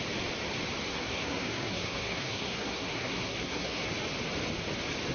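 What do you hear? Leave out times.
River water pouring over a low weir and tumbling into foaming rapids: a loud, steady rush of water with no breaks.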